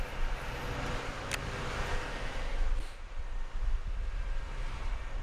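Wind buffeting the microphone, a loud, uneven rumble, with a single sharp click about one and a half seconds in.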